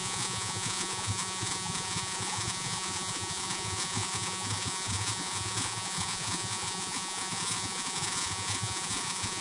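Chicken frying in a pan, a steady, even sizzle with a faint low hum under it in the first half.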